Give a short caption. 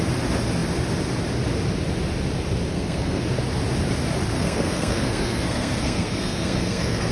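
Steady rush of water from a waterfall and stream.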